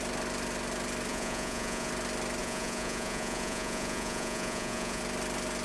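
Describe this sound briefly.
Steady machine drone with a constant hum and hiss, never changing in level or pitch.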